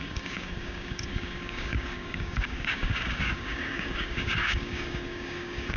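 Steady machinery hum on a ship's deck, with scattered knocks, footsteps and handling noise against a body-worn camera, and a brief hiss a little under four and a half seconds in.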